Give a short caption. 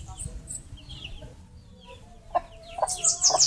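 Small songbirds calling: scattered high chirps.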